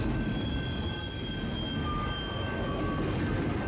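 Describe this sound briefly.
BNSF freight locomotive's air horn sounding in several blasts.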